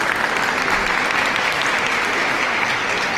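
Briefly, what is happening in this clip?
Audience applauding, a dense steady clapping that slowly thins out, ending in a few separate single claps.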